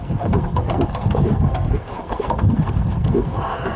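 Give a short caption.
Hooves of a horse pulling a cart clip-clopping on a dirt track, with irregular knocks from the cart and harness.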